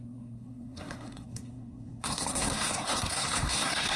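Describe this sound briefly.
Wooden spoon stirring ice and lime slices in a glass pitcher.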